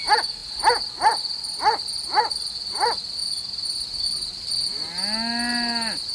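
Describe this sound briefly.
Crickets chirring in a steady, high, unbroken trill. A few short chirps, a thump, a quick row of clicks and a swooping sound come over it at times.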